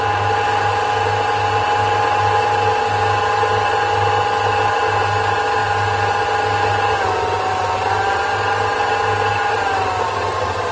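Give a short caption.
Sherline micro lathe starting up and running at reduced speed while turning a mild steel workpiece, a steady motor and spindle whine.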